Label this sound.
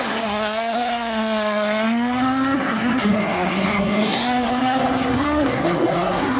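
race car engine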